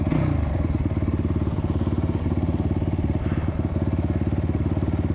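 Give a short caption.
Honda CRF250X dirt bike's single-cylinder four-stroke engine running.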